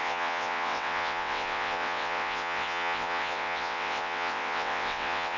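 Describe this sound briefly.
Audience applauding, dense clapping that holds steady throughout.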